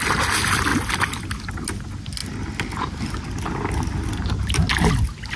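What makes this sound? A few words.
fish splash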